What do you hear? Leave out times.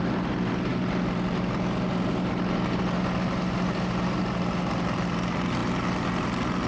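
Wood chipper's engine running steadily.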